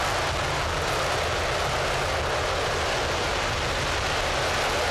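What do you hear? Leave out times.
RS-25 liquid-hydrogen rocket engine firing steadily in a ground test.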